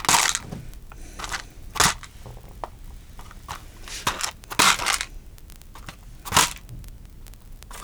Sound effects > Human sounds and actions
Dropping groceries plastic packet into a supermarket basket Humdrum
Dropping groceries plastic packet into a supermarket basket
basket, supermarket, grocery, groceries